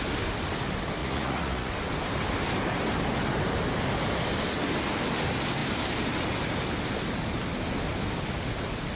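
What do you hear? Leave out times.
Surf churning and breaking against the jetty rocks, a steady rushing noise, with wind buffeting the microphone.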